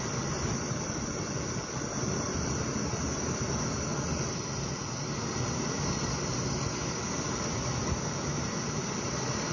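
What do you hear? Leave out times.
Twin-tip gas brazing torch burning with a steady rush of flame as it heats a copper refrigerant pipe joint for an AC leak repair, with a thin high hiss over it.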